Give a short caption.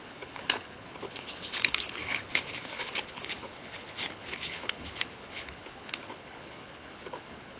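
Small metal and carbon drag washers handled and shuffled in a plastic parts case lined with tissue paper.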